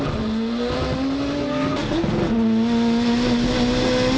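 Honda VTEC four-cylinder engine revving hard at high rpm under full acceleration, heard from inside the car. The note climbs for about two seconds, breaks briefly, then holds high and nearly steady.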